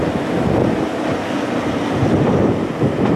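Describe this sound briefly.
Steam-hauled passenger train running on the rails, heard from an open carriage window.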